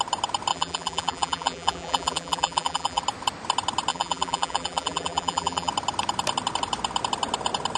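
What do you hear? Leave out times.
Stalker lidar speed gun sounding a rapid, evenly pulsed tone while its trigger is held. It keeps up the tone while the gun fails to lock on, its display reading error E04: the laser jammer is defeating it.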